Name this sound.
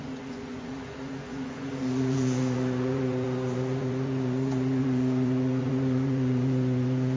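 pipe organ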